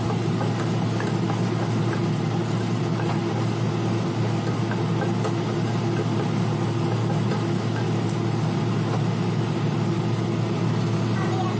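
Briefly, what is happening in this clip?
Ginger strips frying in oil in a nonstick wok on a gas stove, over a steady low hum.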